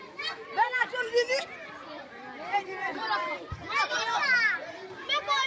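A crowd of schoolchildren playing, many young voices talking and calling out over one another.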